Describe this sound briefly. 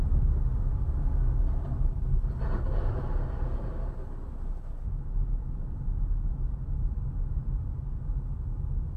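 Steady low rumble of road and engine noise from a moving car, picked up by a dashcam inside the car.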